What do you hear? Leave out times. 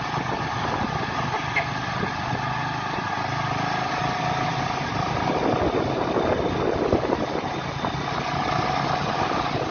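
Honda XRM 110 underbone motorcycle's single-cylinder four-stroke engine, bored up to 125 cc, running steadily at cruising speed, heard from the rider's seat with road noise.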